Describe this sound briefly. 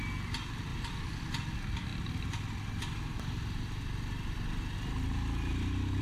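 Motorcycle engine running while the bike rides along.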